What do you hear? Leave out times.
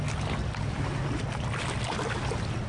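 Low, steady drone of a large ship's engines carried across open water, with short irregular swishes now and then.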